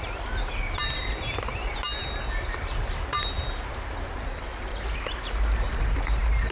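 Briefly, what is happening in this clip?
Serbian chef's knife chopping twigs off a green branch.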